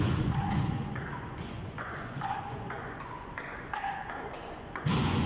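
Table tennis rally: the ping-pong ball clicks off the bats and the table in quick, irregular succession, some bounces ringing with a short ping. A dull low rumble swells at the start and again about five seconds in.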